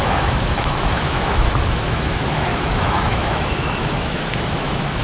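A small bird's high, thin call, a short slurred note repeated three times about two seconds apart, over the soft swish of footsteps through tall grass and a low steady rumble.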